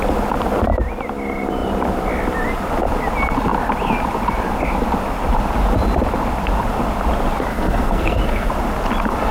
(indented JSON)
{
  "title": "Prinzessinengärten, Moritzplatz, Berlin, Deutschland - slightly subterranean soundscape",
  "date": "2022-05-20 18:45:00",
  "description": "Sounds of unclear origin mix with familiar sounds of the Berlin Rush hour, inkl. ambulance\n(Sony PCM D50, DIY mics)",
  "latitude": "52.50",
  "longitude": "13.41",
  "altitude": "34",
  "timezone": "Europe/Berlin"
}